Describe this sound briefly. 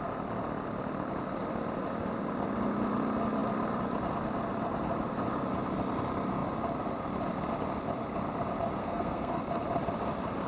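Adventure motorcycle engine running steadily at a constant cruising speed of about 50 km/h, heard from a camera mounted on the bike, over a steady rush of wind and road noise.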